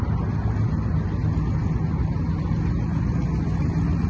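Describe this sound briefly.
1971 Mercury Cougar's V8 engine running as the car drives slowly, growing gradually louder as it comes closer.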